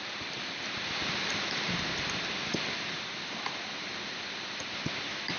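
Typing on a computer keyboard: soft, irregular keystroke clicks in short runs with brief pauses between them.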